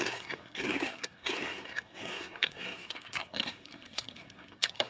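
A person biting into and chewing a Britannia Marie Gold biscuit: crunching in several short bursts over the first few seconds, then thinning to scattered small crackles.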